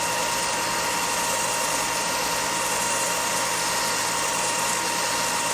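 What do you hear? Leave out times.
Bench belt sander running steadily with a high motor whine, and several stretches of louder sanding hiss as the balsa frame of a model airplane's tail surface is pressed onto its coarse 60-grit belt.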